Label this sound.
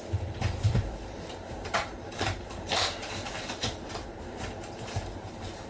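card boxes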